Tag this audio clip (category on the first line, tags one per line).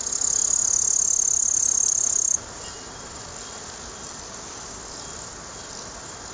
Soundscapes > Nature
Orthoptera
summer